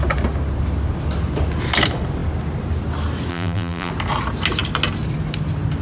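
Scattered light clicks and taps of parts being handled in a car's engine bay, with one sharp, loud click about one and a half seconds in, over a low steady hum.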